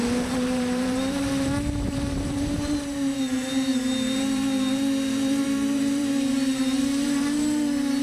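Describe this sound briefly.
TBS Discovery Pro quadcopter's electric motors and propellers buzzing steadily in flight.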